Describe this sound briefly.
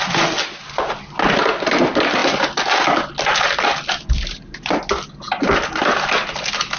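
Panini Optic football card pack wrappers crinkling and tearing as packs are ripped open by hand, with the cards handled and stacked, an irregular crackle throughout.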